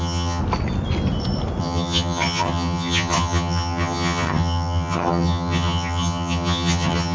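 Wind chimes tinkling in many short, high ringing tones, with sharp clicks of a spoon on plates; the loudest is a single knock about five seconds in.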